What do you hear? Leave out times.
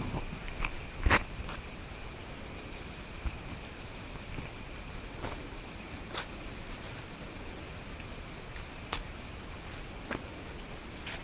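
Crickets chirping in a steady, rapid, high-pitched trill, with a few faint clicks.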